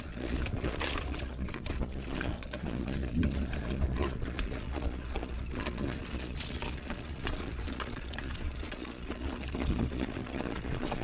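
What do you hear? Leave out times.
GT Avalanche mountain bike riding over a rough dirt trail: tyres on dirt and leaves, with the bike rattling in frequent clicks and knocks over a steady low rumble.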